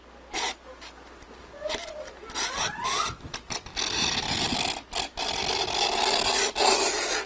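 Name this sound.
scraping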